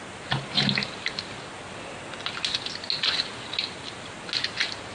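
Slime being squeezed and pulled apart by hand: faint, scattered sticky clicks and squelches in small clusters.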